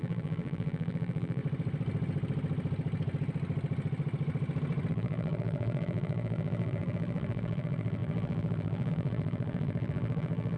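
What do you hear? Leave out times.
Motorized outrigger boat's small engine running loud and steady with a fast, even pulsing beat as the boat travels.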